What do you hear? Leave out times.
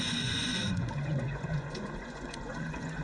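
Scuba diver's regulator breathing underwater, muffled by the camera housing.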